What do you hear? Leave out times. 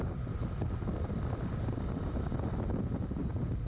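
Wind rushing and buffeting over the microphone while riding a 2018 BMW R 1200 GS, with the motorcycle's boxer-twin engine running underneath at a steady pace.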